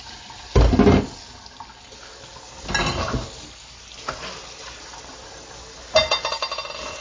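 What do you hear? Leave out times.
Irregular knocks, clatters and scrapes of things being handled while cleaning up.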